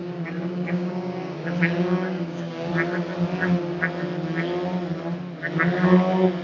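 Engines and propellers of several radio-controlled aerobatic model airplanes running together while the planes hover, a steady droning note that wavers slightly in pitch as the throttles are worked.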